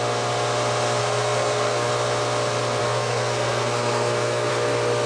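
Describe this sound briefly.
Durovac PowerLift 40-horsepower industrial vacuum switched on.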